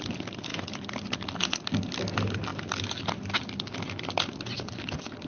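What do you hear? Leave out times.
Chocolate packaging of a Cadbury Dairy Milk Silk Heart Blush bar crinkling as hands open its gift box and handle the bar's wrapper: irregular crackles and sharp clicks that come in louder spells.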